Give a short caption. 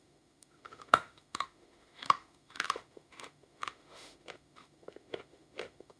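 Close-miked biting and chewing of a wet chunk of chalk: sharp crunches with softer chewing between them.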